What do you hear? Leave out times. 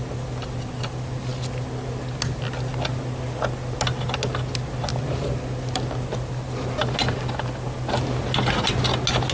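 Scattered clicks, taps and plastic clatter of hands reconnecting the mass airflow sensor plug and the pressure differential sensor hoses in a car's engine bay.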